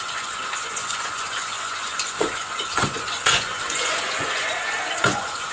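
Kitchen knife knocking against a wooden cutting board as a fish is cut up: a handful of short, sharp knocks. The loudest, a little under three and a half seconds in, is the blade chopping through the largescale blackfish's tail onto the board. Under it runs a faint steady hum.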